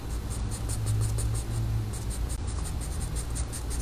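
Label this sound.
pencil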